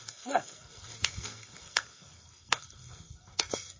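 A short rising-and-falling voice sound about half a second in, then a series of sharp dry crunches about every three-quarters of a second: footsteps on dry grass and dead plantain leaves.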